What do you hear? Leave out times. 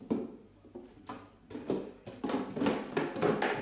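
Empty plastic water bottle crackling and clattering on a tile floor as a puppy bites and pushes it around.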